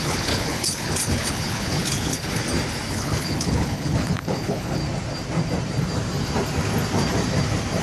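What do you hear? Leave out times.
A steady, loud mechanical rumble with a fast flutter, from a running machine.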